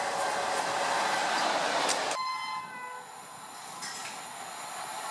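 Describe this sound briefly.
Indian Railways electric locomotive air horns blowing in a series of loud blasts, two of them dropping in pitch as the train goes past.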